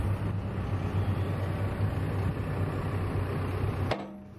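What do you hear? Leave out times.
Caterpillar 420F backhoe loader's four-cylinder diesel engine running at a steady low idle.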